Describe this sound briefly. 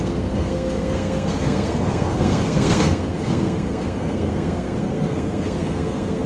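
Cabin noise inside a MAZ-105 articulated city bus under way: a steady rumble from the running gear and road, with a faint steady whine. Several sharp knocks come through it at irregular intervals.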